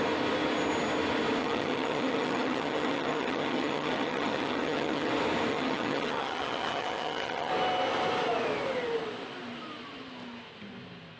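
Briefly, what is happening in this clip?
Kirby vacuum cleaner motor with its direct-drive fan switched on, running loud and steady with a whine while its hose is capped by a suction gauge.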